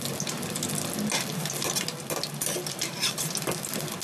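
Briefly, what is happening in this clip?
Vegetable lumpia frying in hot oil in a metal wok.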